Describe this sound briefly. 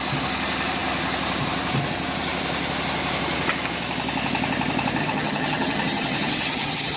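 Homemade engine-driven bandsaw mill running steadily as a short teak log is fed into its blade.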